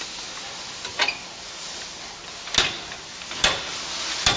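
Metal knocking: a steel bar striking a steel bracket under a pickup as the bracket is forced down to bend it. One light knock comes about a second in, then three sharp, ringing knocks under a second apart, over a steady hiss.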